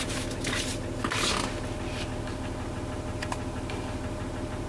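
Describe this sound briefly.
Land Rover Discovery 3's 2.7-litre TDV6 V6 diesel engine idling.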